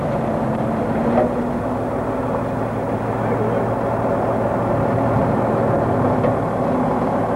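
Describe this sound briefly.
The diesel engine of a DAF 2800 truck running steadily at low revs as it tows a heavy low-loader through a slow turn.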